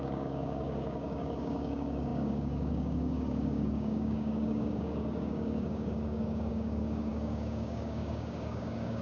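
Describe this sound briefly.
Heavy diesel truck engines labouring uphill: a steady low drone of stacked engine notes whose pitch drifts up and down.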